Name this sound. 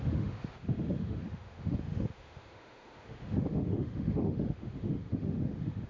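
wind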